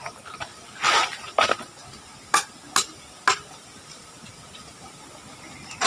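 Bolo knife blade striking and shaving the hard shell of a fruit held in the hand, in short sharp knocks. Three louder strikes come about half a second apart around the middle, with a few lighter cuts near the end.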